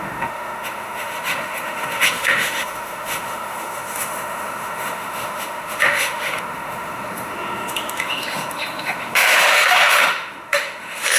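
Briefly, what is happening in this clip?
Light taps and scrapes of a wooden spatula on a saucepan.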